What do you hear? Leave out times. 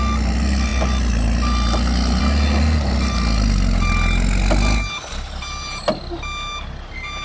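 BMC Pro log truck's diesel engine running hard under load while it reverses up a loose dirt track, its reversing alarm beeping steadily.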